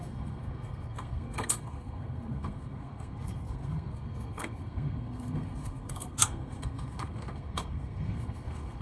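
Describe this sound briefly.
Scattered light clicks and taps of hands handling a GY6 ignition coil and its bolt against the metal mounting bracket while it is fitted in place.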